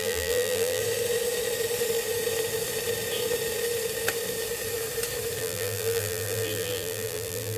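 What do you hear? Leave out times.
Glass electric kettle heating water.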